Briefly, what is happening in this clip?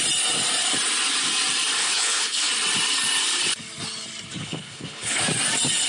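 Light knocks and clatter of wooden slats and plastic crates being handled and fitted together.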